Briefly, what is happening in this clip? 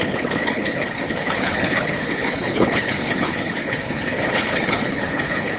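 Loaded stone hopper cars of a freight train rolling through a grade crossing, steel wheels rumbling and clicking over the rails, with a steady high tone running above the rumble. Wind buffets the microphone.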